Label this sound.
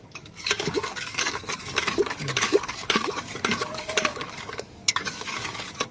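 ladle stirring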